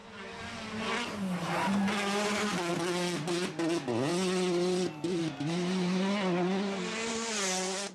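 Citroën DS3 R5 rally car's engine at high revs as it comes up and passes at speed on gravel, with a hiss of tyres on loose gravel. The revs dip and climb again a few times as the driver lifts and shifts. The sound cuts off abruptly a little over a second before the end, and another rally car's engine comes in.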